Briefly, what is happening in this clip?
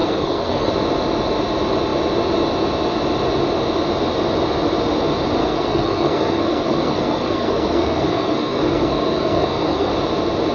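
Wieland FS-216 industrial coolant and swarf vacuum running steadily in overpressure mode: a motor whine over a rushing hiss. It is pushing coolant back out through its hose, with coolant gushing into a machine's coolant tank.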